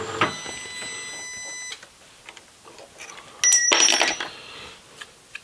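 Drilling machine's spindle motor running down and stopping, its fading whine ending about one and a half seconds in. About three and a half seconds in, a loud, sharp metallic clatter with bright ringing as a hand handles metal at the aluminium workpiece in the vise, followed by a few light ticks.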